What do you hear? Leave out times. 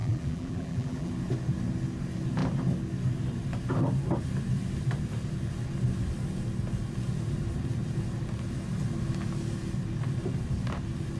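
Siemens Avenio tram running along the line: a steady rumble of wheels on rail with the hum of its electric traction drive.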